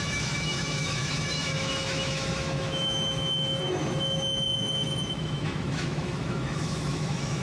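Steady hum of factory machinery with several faint steady tones. About three seconds in, a high-pitched squeal starts and runs for roughly two and a half seconds, with a brief break.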